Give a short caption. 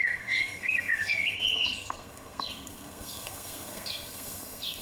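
A metal spoon beating cream in a ceramic mug, clinking rapidly against the mug's sides so that the mug rings.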